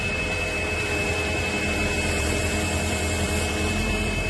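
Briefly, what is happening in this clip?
Kubota KX080 excavator's diesel engine running steadily with its hydraulics working, while the quick coupler releases the bucket.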